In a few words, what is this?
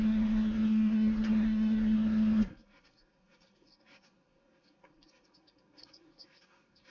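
hum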